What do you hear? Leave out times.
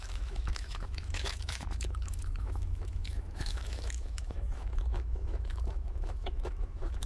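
Close-miked biting and chewing of flaky puff pastry: many crisp crackles as the layered crust breaks, over a steady low hum.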